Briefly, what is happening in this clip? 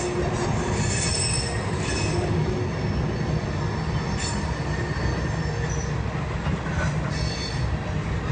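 Ballast hopper cars of a freight train rolling past, a steady rumble of steel wheels on rail.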